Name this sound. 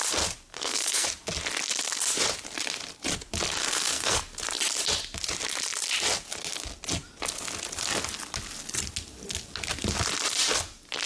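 slime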